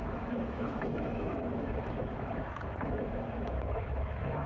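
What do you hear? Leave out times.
Diesel railcar running along the line, heard from the driver's cab, with wheels clicking over rail joints.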